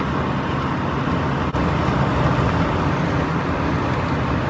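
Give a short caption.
Steady road and engine noise of a car driving on a highway, heard from inside the car, with a constant low hum.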